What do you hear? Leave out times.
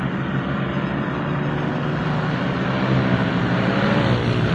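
Paramotor engine and propeller running as it flies low overhead.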